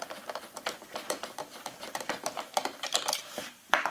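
Threaded battery cap of a Boka cave lamp being unscrewed by hand: a run of quick, irregular clicks and ticks from the cap's threads, with a louder clatter about four seconds in as the cap comes free.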